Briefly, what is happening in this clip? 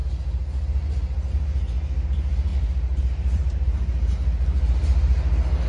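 Covered hopper cars of a freight grain train rolling past close by.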